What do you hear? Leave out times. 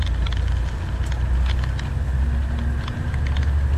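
A Volvo VNL860 semi-truck heard from inside the cab while driving on wet roads.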